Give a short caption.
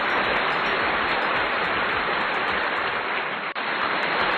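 Audience applauding: dense, steady clapping filling a hall.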